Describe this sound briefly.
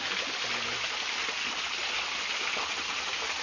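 Small waterfall, close by.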